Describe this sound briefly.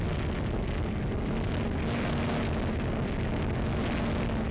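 ZMR 250 racing quadcopter's Emax 2204 brushless motors and propellers whining steadily, recorded close up by the onboard camera, with wind rushing over its microphone. The pitch shifts a little with throttle, and several brief surges of rushing noise come and go.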